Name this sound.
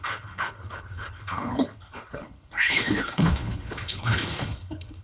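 cat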